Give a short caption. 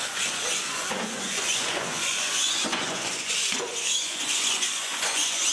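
Radio-controlled monster trucks racing across a concrete floor: their motors whine, rising and falling in pitch as they speed up and slow down, over a steady rush of tyre noise.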